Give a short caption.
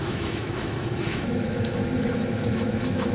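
Small cooking sounds.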